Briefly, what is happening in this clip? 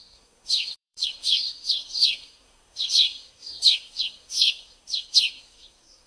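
Small birds chirping.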